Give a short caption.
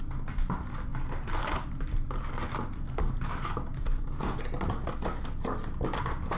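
Hockey trading-card pack wrappers being torn open and crinkled by hand, with cards slid out and shuffled.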